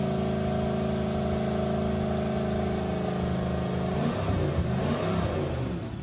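Freshly rebuilt MerCruiser 8.1 Horizon big-block V8 held steady at high revs, about 3,300 RPM. About four seconds in it is revved higher, to around 4,000 RPM, and near the end the throttle is closed and the revs fall away.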